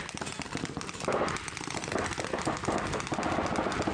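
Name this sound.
paintball marker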